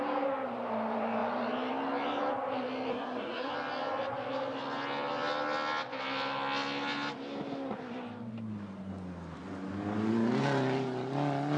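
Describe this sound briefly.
Rally cars driven flat out, engines revving high and dropping back repeatedly through gear changes and corners.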